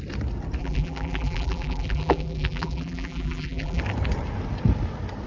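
Wind rumbling on a phone microphone, with scattered crackling clicks over it.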